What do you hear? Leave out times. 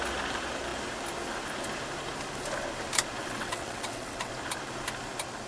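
Cabin noise of a Jeep driving: a steady low rumble at road speed eases as it slows onto a gravel lot, with scattered clicks and rattles.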